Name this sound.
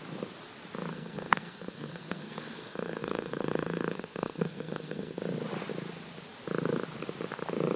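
cat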